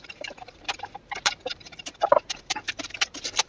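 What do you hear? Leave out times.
Irregular clicks, taps and scratching of wood on wood as pine boards are shifted and stacked. A flathead screwdriver scrapes wood fibres out of the cut grooves in the boards' edges.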